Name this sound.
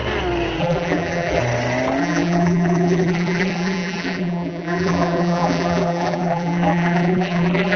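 car engine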